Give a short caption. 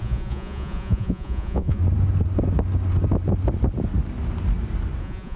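Car engine and road rumble heard from inside a moving car.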